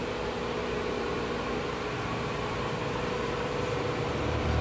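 Wood-Mizer LT15 Wide portable sawmill running steadily with its blade out of the log, a constant mechanical hum; a deeper drone joins it near the end.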